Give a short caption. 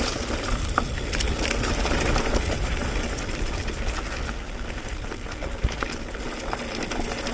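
Mountain bike riding down a dirt trail: tyres crackling over loose dirt and gravel, with scattered clicks and rattles over bumps and a steady wind rumble on the microphone.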